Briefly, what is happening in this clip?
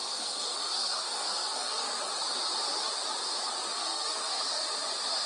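Steady, even hissing background noise.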